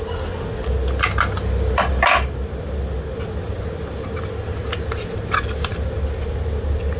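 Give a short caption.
Scattered clicks and knocks of hand tools and metal parts being handled.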